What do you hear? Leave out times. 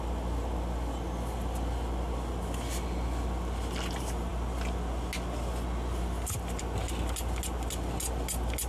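Refrigerator's hermetic compressor running with a steady low hum.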